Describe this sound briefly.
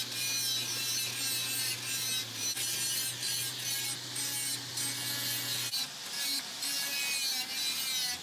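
A string of hand-hammer blows on the steel sickle blade lying on the anvil.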